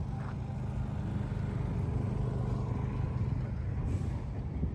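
City street traffic, led by the steady low hum of an idling heavy engine, with a brief hiss about four seconds in.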